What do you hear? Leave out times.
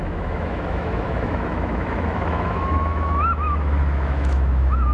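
Two SNCF 241 'Mountain' steam locomotives double-heading a train across a long viaduct: a steady deep rumble that swells and fades as the exhaust surges. Short honking calls come through now and then.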